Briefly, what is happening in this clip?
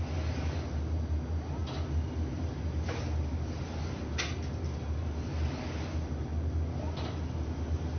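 Automatic flatbread production machinery running.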